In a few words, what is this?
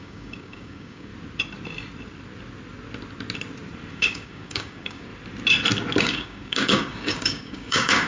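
RC car parts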